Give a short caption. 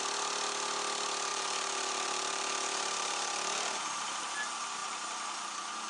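Gasoline engine of a portable band sawmill running steadily as the band blade saws along a log.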